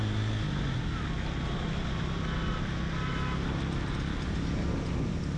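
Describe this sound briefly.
Motorcycle engine running at road speed under a steady rush of wind and tyre noise.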